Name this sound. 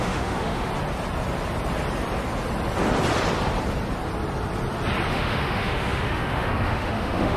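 truck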